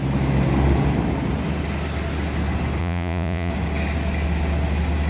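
Diesel railcar's engine running with a steady low drone as the railcar creeps in alongside the platform.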